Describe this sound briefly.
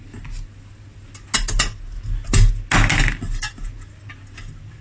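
Small metallic clinks and knocks from hands handling the copper-plated inner plate of a cavity filter and its wiring.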